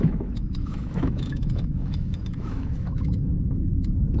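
A steady low rumble of wind and water, with scattered small clicks from the spinning reel and tackle as a shark is worked in on a bent rod beside the kayak.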